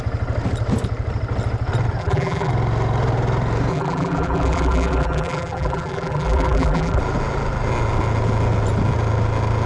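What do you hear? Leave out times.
Motorcycle engine running steadily while riding along, with wind rushing over the camera's microphone.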